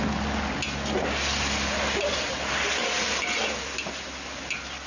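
Sweet-and-sour sauce bubbling and sizzling in a steel wok as cornstarch thickens it. A metal ladle stirs it, clinking and scraping against the wok several times.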